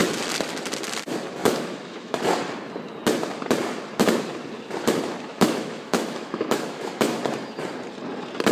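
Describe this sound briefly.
A continuous barrage of consumer fireworks.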